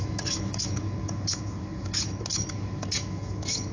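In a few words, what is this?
cement tin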